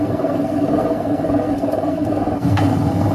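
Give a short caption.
A steady hum runs throughout.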